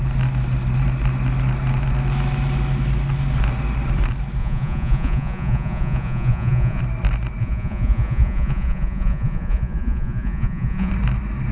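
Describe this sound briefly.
A vehicle engine running at a steady cruising speed, a constant low hum under heavy wind and road rumble picked up by an onboard camera.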